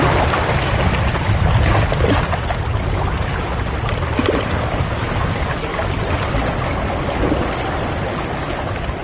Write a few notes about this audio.
Sound of the waves, Thunder sound, Zoom H2n MS +XY